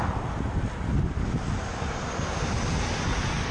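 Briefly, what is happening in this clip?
Wind buffeting the microphone of a bicycle-mounted camera, a steady low rumble. Over it, the tyre and engine noise of passing cars swells and fades.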